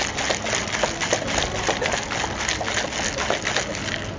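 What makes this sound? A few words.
cocktail shaker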